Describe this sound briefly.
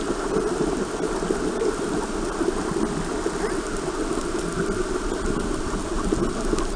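Underwater noise heard through a submerged camera: a muffled, steady rushing with crackling and scattered clicks.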